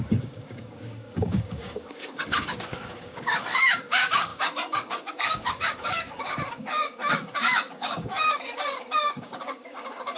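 Chickens clucking in a fast flurry of short calls that starts about one and a half seconds in and dies away near the end, after two low thumps at the start.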